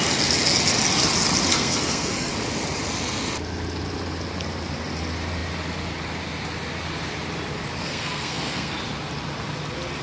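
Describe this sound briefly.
City road traffic at a busy intersection: cars, a box truck, buses and a trolleybus pass with steady engine hum and tyre noise on asphalt.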